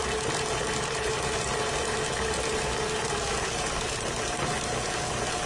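Electric stand mixer running at a steady speed with a constant hum, its paddle beating eggs into creamed butter and sweetener in a steel bowl. The mix is being worked back together after starting to split.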